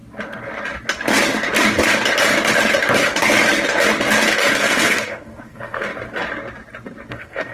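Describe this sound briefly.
Toy corn popper rattling: plastic balls clattering rapidly against its clear dome.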